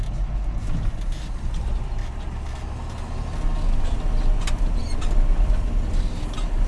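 John Deere 6920 tractor's six-cylinder diesel engine working steadily under load, heard from inside the cab, pulling a seed-drill combination. A few sharp knocks and rattles cut through, the loudest about a second in, and the engine grows louder about halfway through.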